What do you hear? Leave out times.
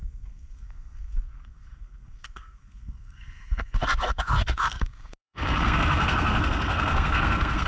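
Small boat under motor power running at speed: a steady engine drone mixed with rushing wind and water.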